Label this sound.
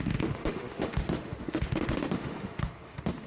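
fireworks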